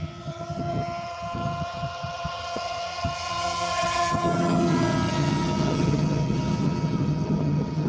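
Radio-controlled model airplane's motor and propeller in flight, a steady high whine whose pitch drops slightly about halfway through as the plane passes. Wind buffets the microphone with a low rumble from about halfway on.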